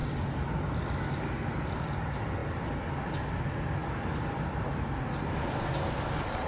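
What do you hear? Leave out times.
Steady low rumble of distant city traffic.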